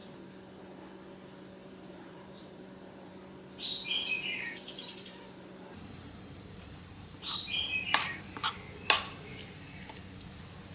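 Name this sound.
spoon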